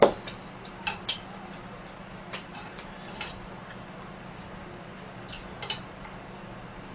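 Wooden chopsticks clicking and tapping against a frying pan and dishes while picking up smoked duck slices: a handful of sharp, scattered clicks, the loudest about a third of half a second in.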